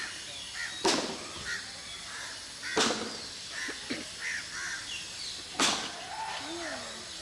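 Crows cawing: three loud, harsh caws about a half, two and a half and five and a half seconds in, with fainter bird calls between them.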